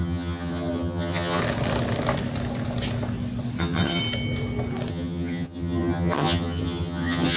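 Metal clinks of a tool against a motorcycle drive chain and rear sprocket, with one ringing clink about four seconds in and a sharper metallic knock about six and a half seconds in, over a steady low hum.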